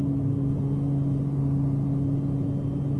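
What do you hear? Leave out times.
Cabin noise of a Pilatus PC-12 single-engine turboprop climbing after takeoff.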